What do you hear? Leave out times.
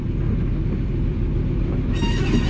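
Diesel engines of the ÖBB 5145 'Blue Lightning' railcar set running as the train approaches, growing slowly louder.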